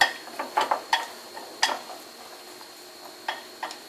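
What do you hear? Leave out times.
Wooden chopsticks stirring boiled sweet corn kernels in beaten egg in a glass bowl, clicking and scraping against the glass in irregular taps.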